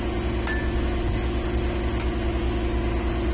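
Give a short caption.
A steady low hum.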